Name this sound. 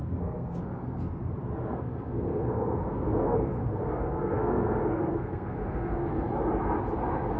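vehicle engine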